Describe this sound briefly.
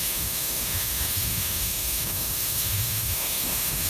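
Steam jetting from a car-wash steam cleaner's hand gun, hissing steadily as it is blasted at a car's wheel and tyre.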